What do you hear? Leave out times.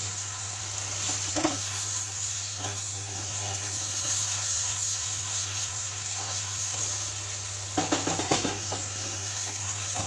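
Chicken pieces in a spiced gravy sizzling steadily in a nonstick pot, with a wooden spatula stirring and knocking against the pan.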